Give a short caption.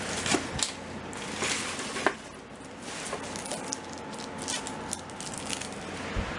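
Crinkling and rustling of a black plastic trash bag being handled, with scattered clicks and knocks, over a steady low hum.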